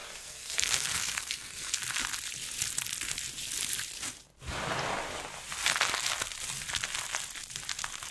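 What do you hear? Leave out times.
Crunchy soap with starch being crushed by hand, a dense crackling crunch that comes in several long spells broken by brief pauses.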